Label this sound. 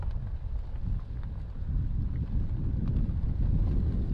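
wind, car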